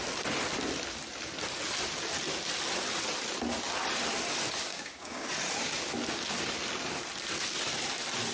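Packaging rustling and crinkling as items are handled and taken out of a shipping box, with a few light knocks.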